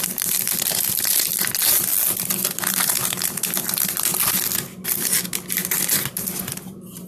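Plastic wrapper of a trading card pack crinkling and tearing as it is opened and handled: a dense run of small crackles that thins out and dies down near the end.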